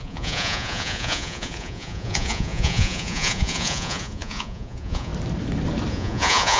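Dried beans rustling and rattling in a plastic tub as they are stirred and scooped with a plastic cup. A denser, louder rush of beans comes near the end.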